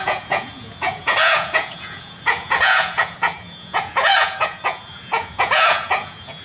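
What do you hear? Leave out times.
Chicken cackling 'petok-petok' over and over.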